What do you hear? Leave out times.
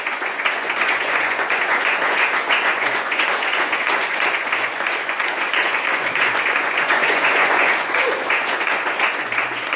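Audience applauding steadily, a dense clapping that keeps up throughout.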